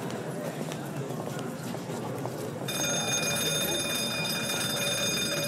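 Background ambience with faint scattered clicks. About two and a half seconds in, a bell starts ringing steadily on several high tones and holds for about three seconds.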